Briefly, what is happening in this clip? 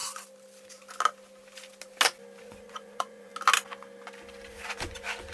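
Scattered clicks, taps and rubbing from handling a polished horn and tools on a workbench, over a faint steady hum.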